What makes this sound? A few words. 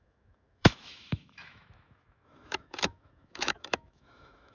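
rifle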